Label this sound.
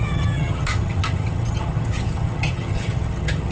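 clam shells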